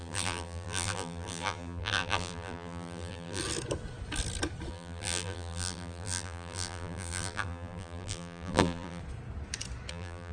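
Hand ratchet clicking in short, irregular runs as a socket on an extension bar loosens the nuts on a car's engine mount. There is one louder metal knock about nine seconds in.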